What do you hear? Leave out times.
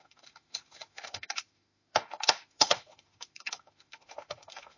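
A small screwdriver backing screws out of the plastic bottom case of a Toshiba Satellite C850 laptop: irregular runs of fine clicks and ticks, with a few louder clicks now and then.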